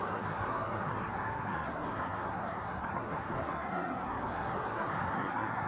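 Steady, continuous road noise: an even rushing hiss with a faint low hum underneath.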